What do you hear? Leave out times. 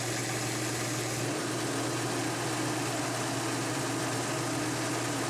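Delta 6-inch belt sander running steadily with a motor hum.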